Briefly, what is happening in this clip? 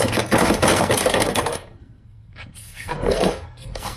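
Broken Powerbuilt mechanic's creeper being handled: clattering and rattling of its metal frame and caster mount.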